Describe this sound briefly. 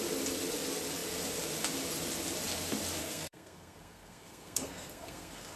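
Sliced onions sizzling in hot oil in a metal kadhai, stirred with a flat metal spatula that clicks and scrapes against the pan.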